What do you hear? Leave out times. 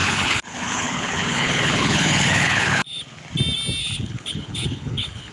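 Road traffic on a rain-wet road: vehicles going by with engine noise and tyre hiss, one growing louder as it approaches.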